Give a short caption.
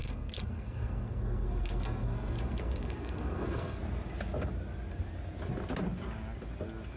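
Steady low rumble with a scatter of sharp clicks and knocks as the interior of a parked 1981 Jeep CJ7 is handled, including its four-speed manual gear lever.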